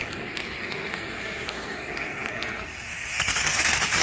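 Santan Fireworks Panther Attack 500-gram fountain spraying sparks with a steady hiss. About three seconds in it gets louder and breaks into dense, rapid crackling as it throws glittering stars.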